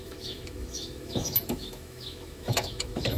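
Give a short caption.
A few sharp metal clinks from hand tools, a pair of locking grips among them, being handled on a car's front upper control arm.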